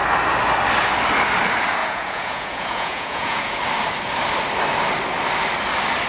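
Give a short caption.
LNER express passenger train passing at speed.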